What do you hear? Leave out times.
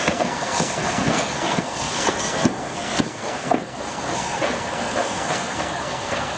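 Steam locomotive No. 53809, a Somerset & Dorset 7F 2-8-0, running slowly into a station.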